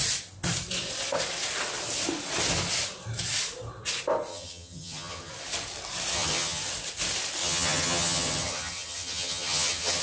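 Thin plastic film rustling and crinkling in uneven bursts as it is smoothed over and then peeled off a rolled-out sheet of shortbread dough.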